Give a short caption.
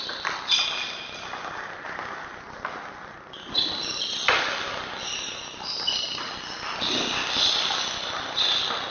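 Table tennis balls being struck and bouncing: many quick, overlapping, high-pitched ticks with a short ringing tone, irregular and near-continuous, echoing in a large hall.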